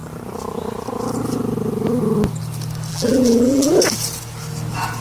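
Pomeranian growling playfully: a long low growl, then a shorter, louder one about two and a half seconds in that rises sharply in pitch at its end. A single sharp click comes midway.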